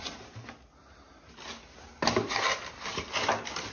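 Hand rummaging in a small cardboard box of tap fittings: cardboard and tissue paper rustling and scraping. It is nearly quiet at first, and the handling starts about two seconds in.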